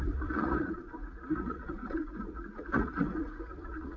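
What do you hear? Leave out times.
Boat rocking on choppy open water: water washing around the hull and wind noise, over a steady low rumble, swelling and easing unevenly.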